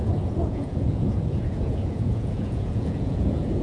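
Thunder rumbling low and continuously, with rain falling.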